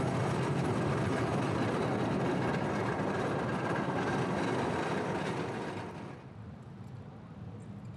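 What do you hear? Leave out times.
Electric tram running past at close range: a steady, loud running noise of wheels on rails.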